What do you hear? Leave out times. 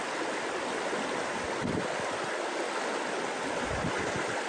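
Shallow creek running over rocks: a steady rush of flowing water.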